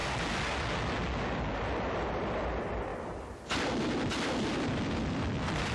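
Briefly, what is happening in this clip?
Volley of 7.2-inch T-37 demolition rockets detonating against a concrete pillbox.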